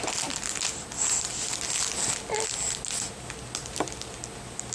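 Crinkle material inside a soft fabric peacock baby toy crackling and rustling irregularly as a baby grabs and squeezes it.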